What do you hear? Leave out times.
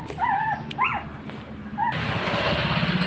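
Two young puppies whimpering and crying in a run of short, high-pitched calls, one after another, as they call for their mother.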